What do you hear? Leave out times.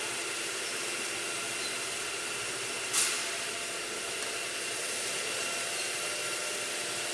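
Steady hum and whine of an electric motor-driven machine running.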